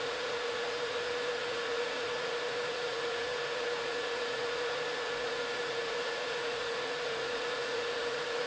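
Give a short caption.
Anycubic Vyper 3D printer running mid-print: a steady whir of its fans and motors with one constant howling tone, settling at about 65 dB and annoyingly loud.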